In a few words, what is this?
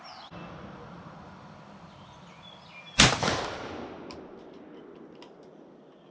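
shotgun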